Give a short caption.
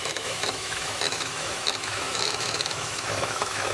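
Electric hand mixer running steadily, its beaters churning butter and sugar in a bowl into a creamy mixture.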